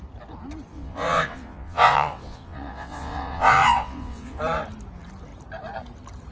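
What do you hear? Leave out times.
Domestic geese honking.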